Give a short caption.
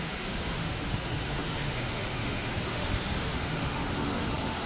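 Steady outdoor background noise with a low rumble, like distant road traffic.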